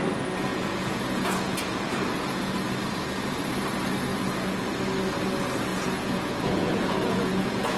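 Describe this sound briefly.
PET stretch blow molding machine running, its preform chain conveyor carrying preforms through the infrared heating oven: a steady mechanical drone with a low hum, broken by a few sharp clicks.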